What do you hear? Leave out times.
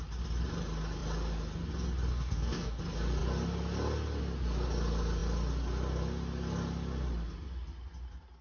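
Fiat X1/9's inline four-cylinder engine running unevenly, blipped by hand at the carburettor so its speed rises and falls.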